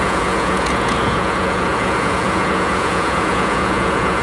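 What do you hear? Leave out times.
JR Freight DD51 diesel-hydraulic locomotive's twin V12 diesel engines running loud and close, a steady drone that holds one pitch throughout.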